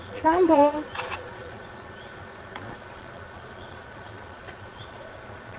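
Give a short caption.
Insects, crickets by their sound, trilling steadily in a high, evenly pulsing chirr.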